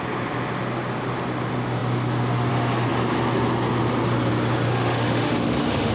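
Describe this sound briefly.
Road traffic.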